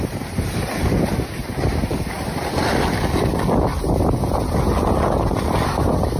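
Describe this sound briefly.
Wind buffeting the microphone of a phone carried by a skier moving downhill, mixed with the hiss and scrape of skis on packed snow.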